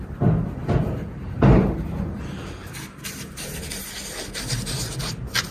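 Kitchen handling noises: a few soft knocks, the loudest about a second in, then a fast scratchy rubbing from about halfway through.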